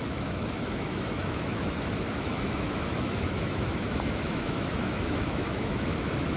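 Steady rush of a fast, high river running through whitewater rapids.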